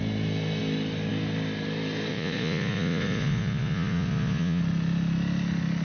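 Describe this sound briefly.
Honda CRF250X dirt bike's water-cooled single-cylinder four-stroke engine running as the bike rides toward the microphone, growing louder.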